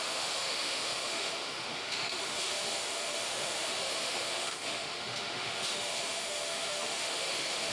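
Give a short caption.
Poster collator and polybagger line running at close to full speed: a steady mechanical running noise from the belts and rollers, with a faint steady hum and a few sharp clicks here and there.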